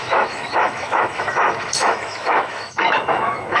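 Steam locomotive chuffing in a steady rhythm of about two puffs a second, with one sharp click about halfway through.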